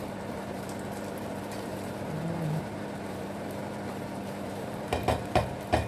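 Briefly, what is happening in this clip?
Flat rice noodles frying in a nonstick wok over a steady hum.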